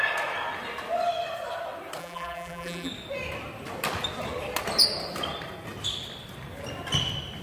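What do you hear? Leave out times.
Indoor badminton doubles rally: repeated sharp clicks of rackets striking the shuttlecock, short high chirps of sneakers on the wooden court, and players' voices, echoing in a large hall.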